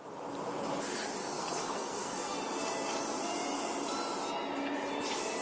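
Aerosol spray paint cans hissing over the steady hum of parked passenger trains with a few faint steady tones. The sound fades in at the start, and the hiss pauses briefly about four and a half seconds in and again near the end.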